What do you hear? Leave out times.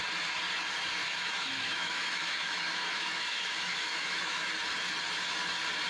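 Saddle-tank steam locomotive letting off steam.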